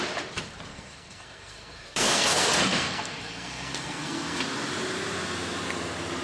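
Two gunshots, one right at the start and a louder one about two seconds in, each ringing out briefly off the street. After them a motor vehicle's engine runs steadily.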